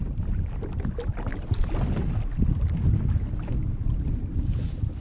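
Wind rumbling on an action camera's microphone over water sloshing around a kayak, with scattered small knocks and brief splashy hiss.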